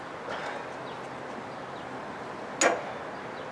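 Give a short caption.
Hand work on a steel winch bumper's mounting bolts.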